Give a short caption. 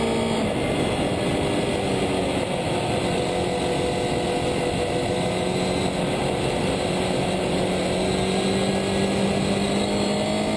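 Road-racing motorcycle's engine running hard around a track, under a steady rush of wind noise.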